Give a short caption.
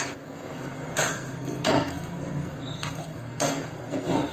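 Steel spatula knocking and scraping against a metal kadai while stirring thick rice-flour dough for kozhukattai as it cooks in milk and water.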